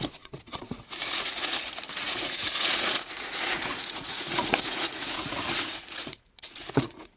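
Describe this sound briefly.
Packaging handled by gloved hands.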